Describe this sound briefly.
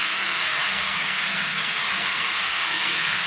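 N-gauge model Keikyu 1000-series train running along its track over a plastic truss bridge.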